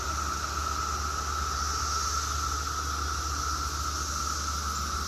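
Dense chorus of periodical cicadas: a steady, unbroken drone on one high note, with a fainter hiss above it and a low steady hum underneath.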